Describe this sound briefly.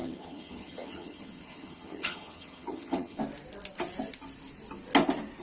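Steel spatula scraping and tapping against an iron tawa as a ghee-brushed naan is pressed and turned, over a light sizzle of ghee.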